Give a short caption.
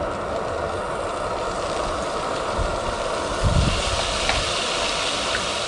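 Steady hiss of a portable gas stove's burner under a frying pan.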